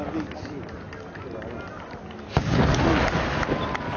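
A single aerial firework shell bursts with a loud bang about two and a half seconds in, its sound echoing on, followed by a run of small crackling pops. Spectators talk quietly before the burst.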